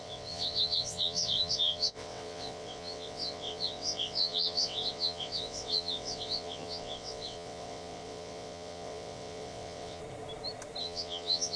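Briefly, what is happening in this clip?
Male painted bunting singing.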